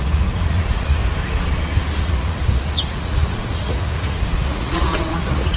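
Great tits pecking at a fat ball, with scattered light taps. A short high bird chirp comes about halfway through, and a steady low rumble runs underneath.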